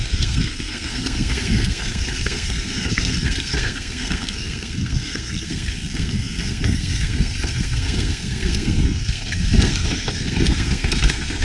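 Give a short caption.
Mountain bike rolling downhill over loose gravel and rock: a continuous rumble of knobby tyres on the trail with a steady stream of small knocks and rattles from the bike as it goes over the stones.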